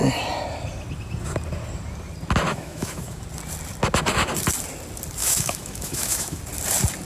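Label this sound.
footsteps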